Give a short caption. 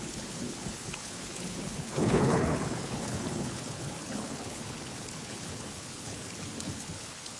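Steady rain with rolling thunder.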